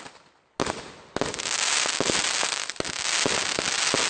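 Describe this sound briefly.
Fireworks going off.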